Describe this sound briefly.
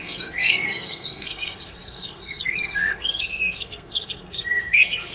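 Small aviary birds, finches and canaries, chirping throughout, with a few sharp clicks.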